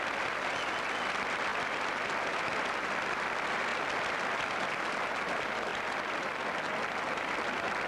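A large crowd applauding steadily: a dense, unbroken wash of many hands clapping.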